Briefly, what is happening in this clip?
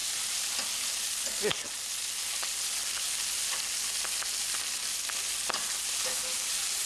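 Bone-in chicken legs searing in olive oil over high heat in a cast-iron pot: a steady sizzling hiss as the skin browns, with a few light clicks of a carving fork against the pot as the pieces are turned.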